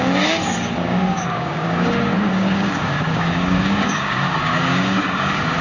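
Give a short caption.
Drift cars sliding with their tyres squealing, the engines at high revs. The first car's engine holds high and steady through long slides, dropping briefly and climbing back a few times.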